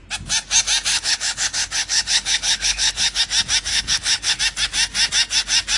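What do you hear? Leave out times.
Zebra finch chick begging for food.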